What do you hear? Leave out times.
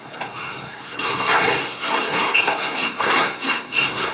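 Plastic toy tractor being pushed across a hardwood floor, its wheels and body rattling and knocking against the boards in a run of sharp clatters.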